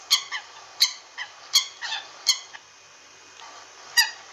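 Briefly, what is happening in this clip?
American coot calls.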